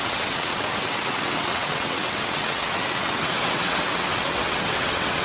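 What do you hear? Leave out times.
Lockheed C-130H Hercules' Allison T56 turboprop engines running with propellers turning: a steady, even noise with a high turbine whine.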